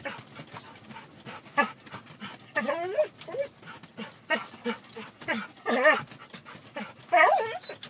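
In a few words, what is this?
dog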